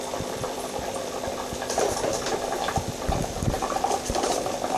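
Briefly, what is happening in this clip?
Aquarium water bubbling.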